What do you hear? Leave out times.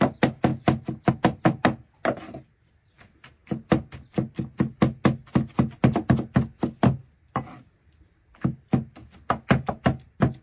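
Two cleavers chopping tomatoes on a wooden cutting board.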